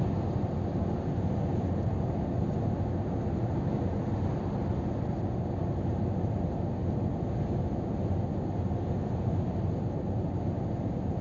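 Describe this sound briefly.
Steady low rumble of a Scania R500 truck cruising at motorway speed, heard from inside the cab: engine drone mixed with road noise, unchanging in level.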